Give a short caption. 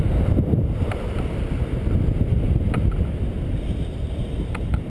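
Inline skate wheels rolling fast on asphalt with heavy wind buffeting the microphone: a loud, steady rumble with a few light clicks.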